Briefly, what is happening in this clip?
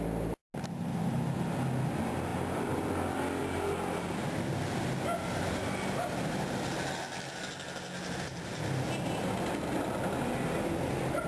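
Steady roadside traffic and engine noise, a continuous low din with a hum.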